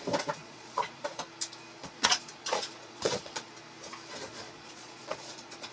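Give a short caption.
Scattered small clicks and knocks of hand tools on a wooden chair seat.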